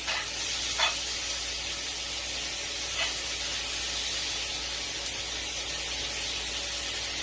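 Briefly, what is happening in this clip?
Pork chops and apples frying in brown butter in a skillet: a steady hissing sizzle.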